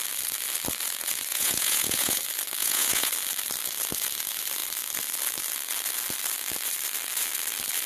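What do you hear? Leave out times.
MIG welding arc running a continuous circular bead.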